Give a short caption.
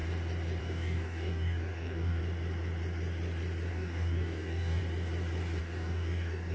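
A 110 HP air compressor running steadily with a low, even hum, blowing air down a newly drilled 9-inch borewell so that water gushes and splashes up out of the casing.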